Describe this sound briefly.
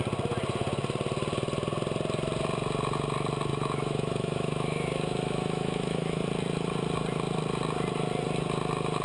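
Quarter midget race car's small engine running steadily, heard from on board, its pitch rising and falling a little as the car laps at an even pace.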